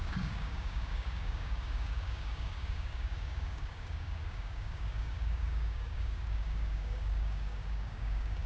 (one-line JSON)
{"title": "all the mornings of the ... - aug 14 2013 wednesday 07:11", "date": "2013-08-14 07:11:00", "latitude": "46.56", "longitude": "15.65", "altitude": "285", "timezone": "Europe/Ljubljana"}